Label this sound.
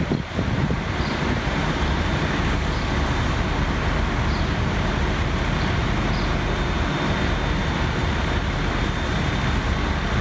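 fire truck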